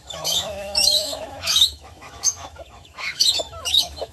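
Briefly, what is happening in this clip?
Newly hatched ducklings peeping in short, high, repeated chirps.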